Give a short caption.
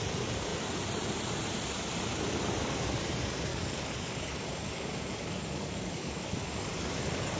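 High-pressure washer jet spraying water onto a car's body.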